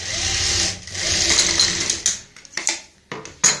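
Industrial single-needle sewing machine stitching pleats down in cotton fabric, running in two bursts of about a second each, then a few short stitch bursts and sharp clicks near the end.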